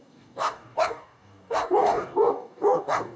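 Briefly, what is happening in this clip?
Many dogs barking in their kennels: a few scattered barks, a lull.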